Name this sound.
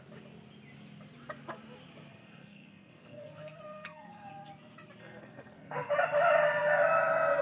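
rooster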